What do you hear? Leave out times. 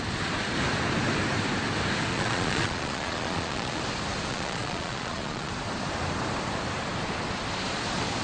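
Surf breaking and washing up a sandy beach, a steady rushing noise with some wind.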